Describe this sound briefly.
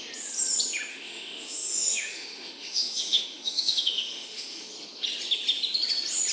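Forest songbirds chirping and singing: many short, high calls and trills from several birds overlapping, over a faint steady background hiss.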